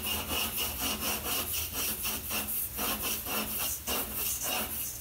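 Paper blending stump rubbing over white Conté on black paper in quick, faint back-and-forth strokes, smoothing the white tone.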